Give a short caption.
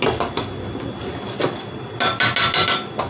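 A metal spatula knocking and scraping against a stainless-steel kadai of cooking masala. A few separate clinks come first.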